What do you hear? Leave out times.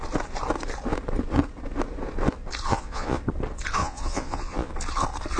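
Shaved ice being bitten and chewed, close to the microphone: a dense, unbroken run of crisp crunches.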